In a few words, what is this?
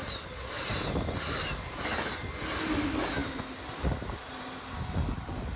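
train horn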